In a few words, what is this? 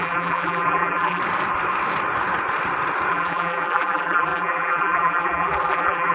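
power tool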